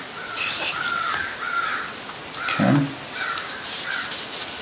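A shop cloth rubbing and scrubbing on an AR-15 charging handle as it is wiped clean of carbon gunk. It makes rasping swishes with short squeaks. A dull thump comes just under three seconds in.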